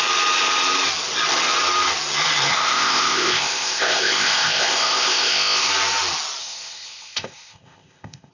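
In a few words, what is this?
jigsaw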